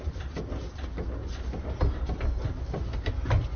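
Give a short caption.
Scattered metal knocks and clanks as pipe and tools are handled at a Ridgid 300 pipe threading machine.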